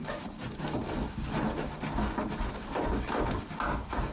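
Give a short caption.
Irregular scraping, rubbing and clicking as a screw is worked out of the sheet-metal switch panel in the nose of a stainless-steel range hood.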